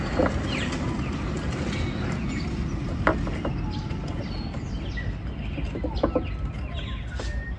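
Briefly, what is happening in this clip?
Hands handling thin automotive wires and a plastic crimp connector at a car's tail light loom: small rustles and ticks.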